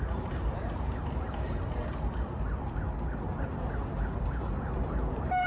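A distant emergency-vehicle siren yelping, rising and falling about three times a second over a low rumble. About five and a half seconds in, a loud, steady train horn starts up.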